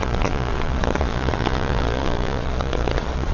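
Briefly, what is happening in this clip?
Steady soaking rain falling, with many individual drops ticking sharply close by.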